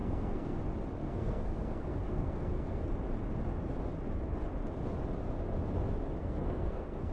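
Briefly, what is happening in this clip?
Motorcycle riding at speed, with wind rushing over the microphone and engine and road noise in a steady roar.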